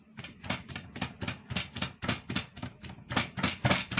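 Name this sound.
mortar and pestle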